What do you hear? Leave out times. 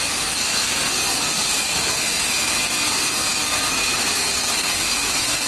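Steady hissing noise of an AAC autoclave bay while a winch cart hauls cars of cured blocks along the rails out of the autoclave.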